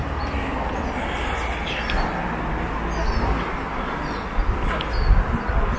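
Outdoor ambience: a steady rushing hiss with faint, scattered bird chirps, and wind buffeting the microphone in low gusts from about four seconds in.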